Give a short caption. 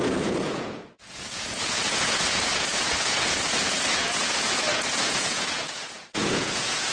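Fireworks: a dense hissing crackle from fountains and spark showers, with no clear single bangs.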